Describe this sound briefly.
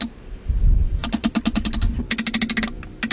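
A wooden mallet strikes the handle of a wood chisel in quick runs of blows with short pauses between them. Each blow drives the chisel into a block of wood to chop out a joint.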